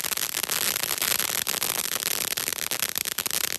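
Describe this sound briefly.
Ground firework fountain spraying: a steady loud hiss thick with crackling.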